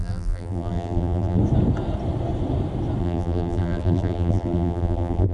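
Wind buffeting the camera's microphone outdoors: a steady, rumbling low noise with faint voices in the background.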